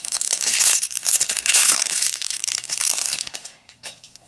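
Foil Magic: The Gathering booster pack wrapper crinkling and tearing as it is opened by hand, stopping about three and a half seconds in.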